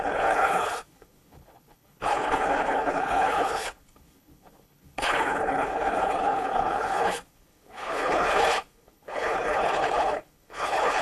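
Small sharpened hand scraper scraping a resin- and superglue-impregnated lacquer finish off a guitar top, in about six long rasping strokes of a second or two each with short pauses between them.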